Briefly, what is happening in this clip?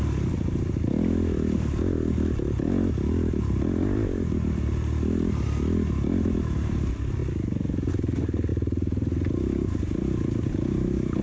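Dirt bike engine under hard riding, its pitch rising and falling over and over as the throttle is worked on and off through a tight trail.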